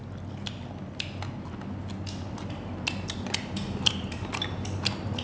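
Chopsticks clicking against porcelain plates and bowls while eating: a string of small irregular clicks with a few light clinks, over a steady low hum.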